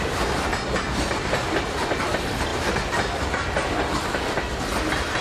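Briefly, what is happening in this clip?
Freight cars (gondolas, boxcars and covered hoppers) rolling steadily past, the steel wheels running on the rails with a continuous clickety-clack.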